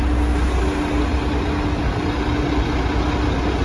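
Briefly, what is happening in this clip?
Street traffic: an articulated city bus driving away while cars pass close by.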